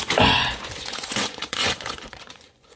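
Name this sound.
chip bag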